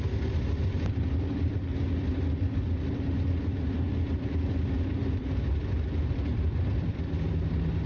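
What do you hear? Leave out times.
In-cabin sound of a manual-transmission Ford Mustang being driven: steady engine drone with road noise.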